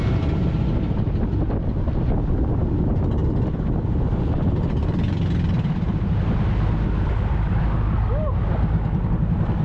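A boat running at sea: a steady low engine rumble mixed with rushing water and wind buffeting the microphone.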